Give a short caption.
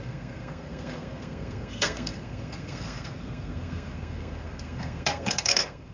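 A motor vehicle's engine idling steadily.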